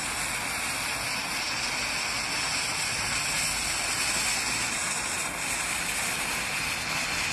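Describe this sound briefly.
A 2 mm lacquered green pyrotechnic fuse burning with a steady hiss, unbroken as the burning point creeps along its length, with a faint low rumble underneath.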